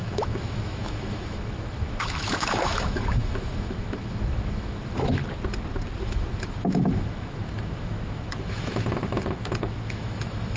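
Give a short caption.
Handling noise from a fishing kayak as an angler fights and lands a fish on rod and reel.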